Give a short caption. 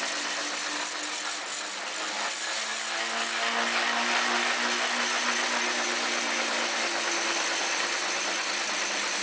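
Motor-driven spinning rotor rig running steadily, a dense whirring rattle from the rotors and metal frame.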